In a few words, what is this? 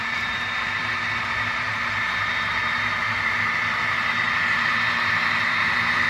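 model train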